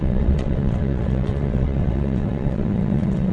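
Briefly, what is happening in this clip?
Airbus A320 taxiing after landing, heard from inside the cabin: a steady engine drone with a low, even hum.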